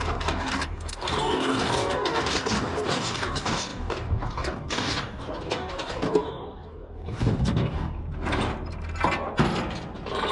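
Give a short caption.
Small construction machine running with a steady low hum under repeated clanking, rattling and scraping of metal and stone.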